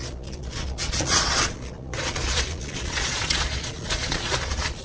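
Paper napkin rustling and rubbing as hands are wiped with it.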